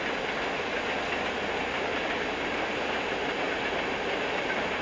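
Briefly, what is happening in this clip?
A loud, steady rushing and rumbling noise that does not change.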